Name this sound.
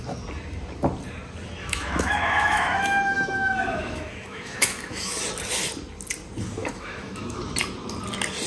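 rooster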